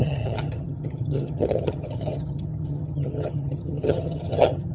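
Blue crunchy slime packed with foam balls being pressed and poked by fingers: faint, scattered squishy crackles, the loudest about a quarter of half a second in.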